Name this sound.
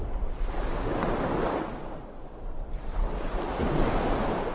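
ocean waves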